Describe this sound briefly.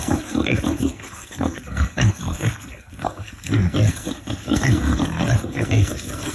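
A group of pigs grunting, short low grunts coming one after another, overlapping at times.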